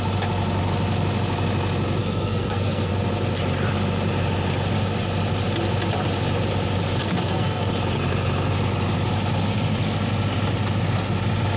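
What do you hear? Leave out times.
Diesel engines of a JCB 3DX backhoe loader and a farm tractor running steadily while the backhoe digs soil.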